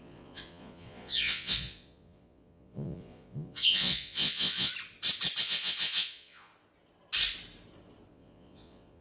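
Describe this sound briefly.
Pet budgerigars calling in their cage.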